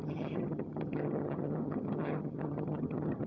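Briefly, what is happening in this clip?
Wind buffeting the microphone outdoors: an uneven rushing noise with many short crackles, heaviest in the deep range.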